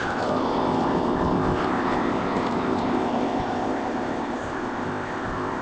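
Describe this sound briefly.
Steady rush of river water flowing around a wading angler.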